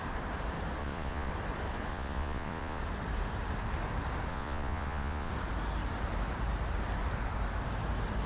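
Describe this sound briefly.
Steady rumble of traffic on the adjacent Shore (Belt) Parkway, an even wash of road noise with no single vehicle standing out.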